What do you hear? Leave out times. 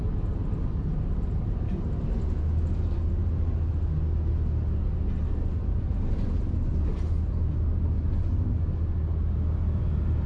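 City bus engine running with road noise, heard from inside the passenger cabin as the bus drives: a steady low drone, with a few faint clicks.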